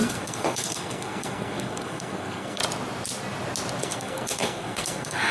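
Irregular sharp clicks and crinkles from fingers picking at the plastic shrink-wrap and tab on a cardboard graphics-card box.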